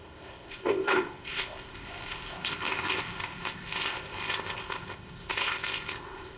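Thin clear plastic film crinkling and rustling as it is spread and pressed down over the rim of a water-filled plastic bucket, in a run of irregular crackles. Two sharper, louder crackles come about half a second in.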